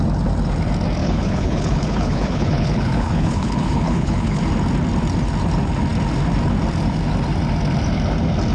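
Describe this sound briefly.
Air-cooled V8 Deutz diesel of a 1980 Hoes drainage machine, running steadily under load while the machine cuts a drain trench.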